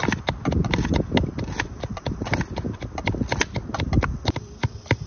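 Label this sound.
knocks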